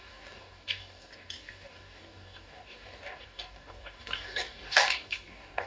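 Close-miked eating sounds: soft chewing and small mouth clicks and smacks as a burger is eaten, with one louder, short wet smack or slurp about four and a half seconds in.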